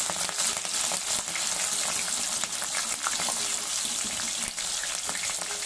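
Green chillies and curry leaves deep-frying in hot oil: a steady sizzle with small crackling pops, as a wire spider strainer moves them about in the oil.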